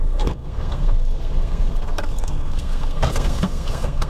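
Toyota hatchback's engine idling, a steady low hum heard inside the cabin, with a few knocks and rustles of things being handled in the car.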